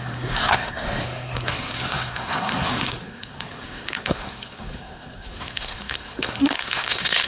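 Foil trading-card pack wrapper being torn open and crinkled, with cards rustled and set down on a table. The crinkling grows dense and loud near the end.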